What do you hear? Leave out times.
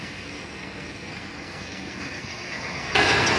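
Heavy diesel machinery working, most likely a bulldozer: a low engine hum.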